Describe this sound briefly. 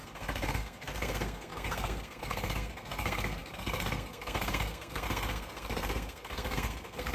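Sonalika 35 tractor's diesel engine running hard while a rear tyre spins in place on concrete, scrubbing rubber off the tread in a deliberate burnout to wear the tyre down.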